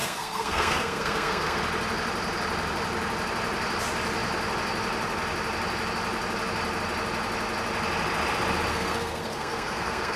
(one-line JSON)
{"title": "hosingen, centre d'intervention, signals and alarm sounds - hosingen, centre dintervention, fire truck engine start", "date": "2011-09-13 11:56:00", "description": "The sound of the start of the fire truck engine inside the buildings wagon garage.\nHosingen, Einsatzzentrum, Maschinenstart des Feuerwehrautos\nDas Geräusch vom Starten des Feuerwehrautos in der Garage mit den Einsatzwagen.\nHosingen, centre d'intervention, démarrage d'un camion d'intervention\nLe bruit du démarrage d’un camion d’intervention dans le garage.", "latitude": "50.01", "longitude": "6.09", "altitude": "500", "timezone": "Europe/Luxembourg"}